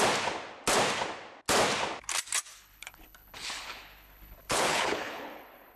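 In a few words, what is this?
rifle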